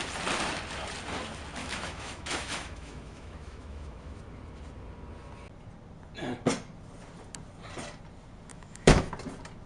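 A plastic Twister game mat being crumpled and gathered up by hand, crackling and rustling for about three seconds. Later come a few soft knocks and, near the end, one sharp loud knock.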